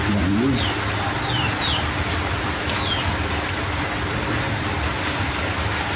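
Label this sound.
bird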